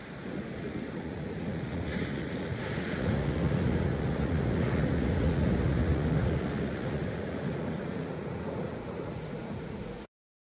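Atlantic surf breaking and washing up a sandy beach, with wind buffeting the microphone. It swells louder through the middle and cuts off abruptly near the end.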